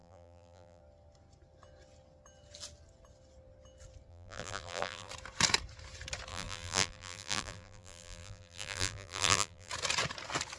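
Wind chimes ringing with long, steady tones. About halfway in, loud irregular rustling and scraping with sharp crackles sets in and drowns them out.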